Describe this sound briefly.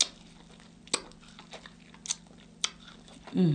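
Chewing and biting of sauce-dipped corn on the cob.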